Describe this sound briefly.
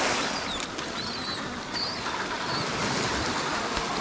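Adelie penguin colony calling, with short high chirps scattered through, over small waves washing against a stony, ice-strewn shore and wind.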